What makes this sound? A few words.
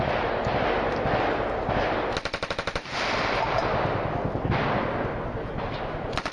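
submachine gun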